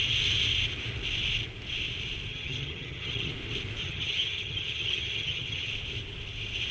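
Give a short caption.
Skis hissing and scraping over packed snow on a downhill run, the hiss dipping briefly a few times, over a low rumble of wind on the microphone.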